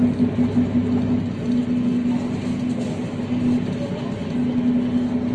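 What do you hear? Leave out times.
Diesel passenger railcar running steadily at speed, a constant droning engine tone heard from inside the cabin.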